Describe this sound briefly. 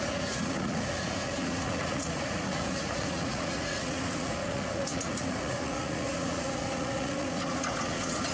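Kobelco SK200 hydraulic excavator running steadily as it works its boom and bucket in the river, its diesel engine and hydraulics giving a constant, even drone.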